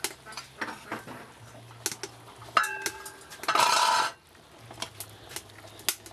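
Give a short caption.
Metal ladle clinking and scraping against an aluminium cooking pot as soup is stirred and ladled out. The clinks are scattered.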